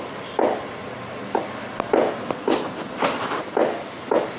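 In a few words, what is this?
knocking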